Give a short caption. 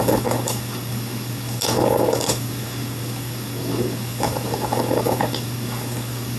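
Calligraphy pen nib scratching faintly on paper in short strokes, with a few light clicks, over a steady low hum.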